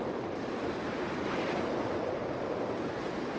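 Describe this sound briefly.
Wind rushing over the microphone of a selfie-stick action camera in paraglider flight, a loud, steady rumbling noise.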